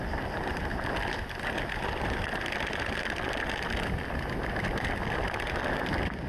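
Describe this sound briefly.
Bicycle riding over a rough dirt trail, heard from an action camera on the rider: a steady rush of wind on the microphone mixed with constant rattling and knocks from the bike over the bumpy ground.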